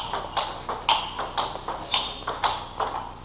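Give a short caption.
Table tennis rally.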